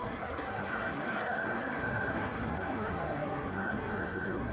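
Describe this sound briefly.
Kubota M6040SU tractor's diesel engine running steadily while pulling a disc harrow, with a high whine that drifts slightly in pitch.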